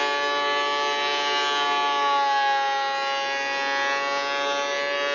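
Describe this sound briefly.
Benchtop thickness planer running with a steady motor whine.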